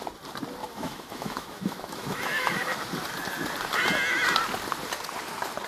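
Hooves of several horses going along a dirt track, a steady patter of knocks. A horse whinnies twice, a wavering high call about two seconds in and again about three and a half seconds in.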